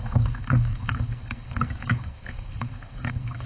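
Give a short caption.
Kayak being paddled: water splashing and dripping off the paddle blades.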